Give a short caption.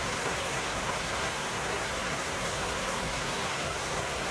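Steady rushing noise, even and unbroken, with no distinct calls, knocks or other events.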